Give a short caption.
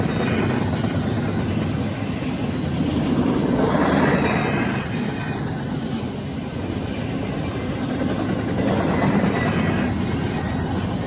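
Intermodal freight train cars rolling past.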